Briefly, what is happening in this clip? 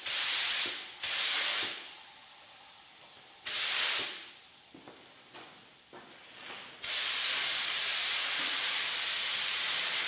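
Compressed air hissing through a DeVilbiss Finish Line gravity-feed spray gun.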